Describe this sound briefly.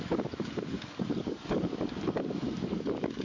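Steady rumble of a bicycle rolling on an asphalt road, with frequent small knocks and rattles carried straight into a camera mounted on the handlebars, and wind buffeting the microphone.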